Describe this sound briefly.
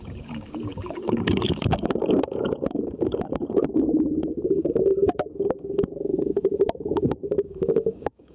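Muffled low rumbling and sloshing of water picked up by an underwater camera, with many sharp clicks and knocks.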